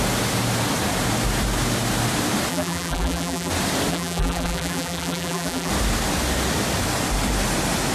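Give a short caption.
Waterfall plunging into a pool: a steady rush of falling water.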